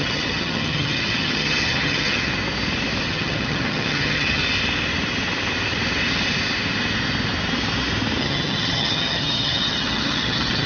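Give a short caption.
Airbus (Eurocopter) EC135 T2+ helicopter running on the ground with its main rotor turning: the twin Pratt & Whitney PW206B2 turboshafts give a steady high whine over the rotor noise.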